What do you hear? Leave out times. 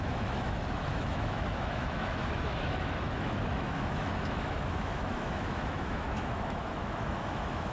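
Jet engines of a twin-engine widebody airliner at takeoff thrust: a steady, heavy roar through the takeoff roll and climb-out, slowly fading as the aircraft moves away.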